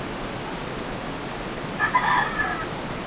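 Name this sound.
animal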